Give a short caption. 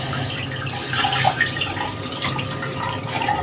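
Milk pouring from a plastic bowl into a steel saucepan, a continuous splashing pour.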